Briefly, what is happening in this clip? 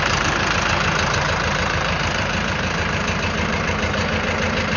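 Mahindra 8560 Turbo tractor's turbodiesel engine idling steadily.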